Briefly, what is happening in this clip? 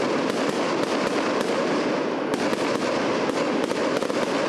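Aerial fireworks shells bursting.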